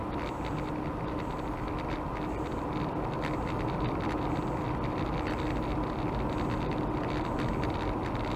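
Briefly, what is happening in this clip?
Car driving along a sealed country road, heard from inside the cabin.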